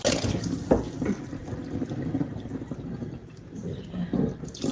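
Kitchen tap water running into a stainless steel sink and over chicken in a mesh strainer, louder near the end. A couple of sharp knocks come in the first second.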